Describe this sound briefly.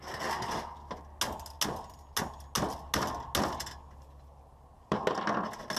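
Hand tools and a hammer knocking and prying the lamp sockets off a fluorescent light fixture's sheet-metal housing: irregular runs of sharp knocks and cracks, with short pauses between the bouts.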